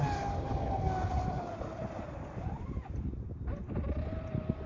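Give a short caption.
Brushless electric motor of an RC racing catamaran (Blackjack 42-inch 8S) running at speed on the water.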